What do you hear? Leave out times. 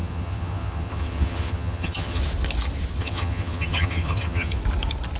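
Cat biting and crunching icicles.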